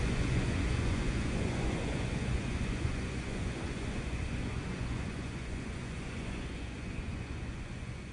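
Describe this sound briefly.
Rocket in powered ascent heard through its onboard camera.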